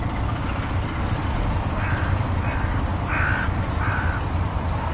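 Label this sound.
crow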